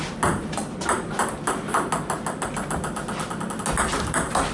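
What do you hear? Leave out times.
Table tennis balls clicking off rubber paddles and bouncing on the table, many quick ticks in an irregular run through rallies and serves.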